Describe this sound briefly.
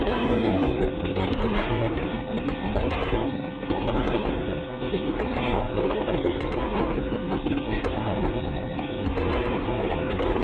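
Freight train cars rolling past at steady speed: a loud, continuous noise of steel wheels on rail, with repeated wheel clicks.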